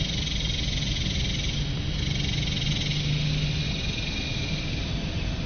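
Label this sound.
insects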